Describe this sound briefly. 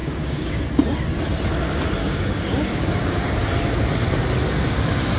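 Road traffic.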